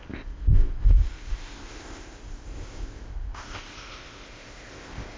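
Hands brushing and smoothing over the paper pages of an open book, a soft rustling, with one low thump about half a second in as a hand comes down on the book.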